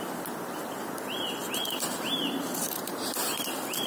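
A Morakniv 106 carving knife shaving a wooden stick, heard as a few short, faint crisp clicks, clustered about three seconds in. Over it a small bird gives several short chirps that rise and fall.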